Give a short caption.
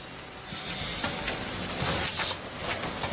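Vertical three-side-seal pouch packaging machine running, its sealing jaws and mechanism clacking and knocking repeatedly over a steady mechanical hiss.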